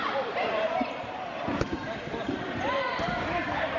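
Dodgeballs thudding on the gym's hardwood floor and against players, several sharp hits, the sharpest a little under two seconds in, over players' voices calling across the court.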